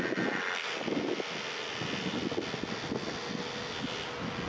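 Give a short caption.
Wind buffeting the microphone in low, uneven gusts.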